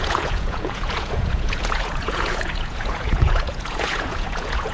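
Water sloshing and splashing irregularly as a person wades through shallow seawater dragging a fishing net, over a low rumble of wind on the microphone, with one heavier low thump a little past three seconds in.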